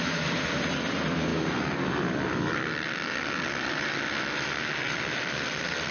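A pack of motocross bikes revving hard off the start line, many engines running together at high revs as one dense, steady wall of sound.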